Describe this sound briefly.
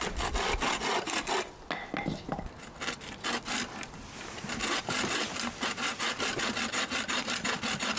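Bow saw cutting through a birch pole with fast, even back-and-forth strokes.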